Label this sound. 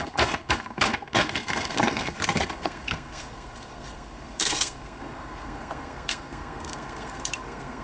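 cereal pouring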